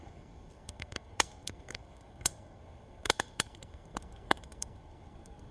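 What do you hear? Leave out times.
Wood campfire crackling, with irregular sharp pops scattered throughout.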